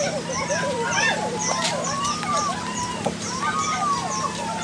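Chickens clucking and calling in overlapping, wavering notes, with a short high chirp repeating about twice a second.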